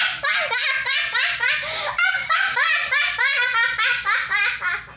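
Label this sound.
laughter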